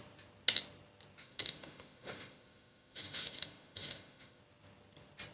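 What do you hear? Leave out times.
Irregular small clicks and taps of metal tweezers and small parts handled on the aluminium plate of an LED bulb's MC PCB.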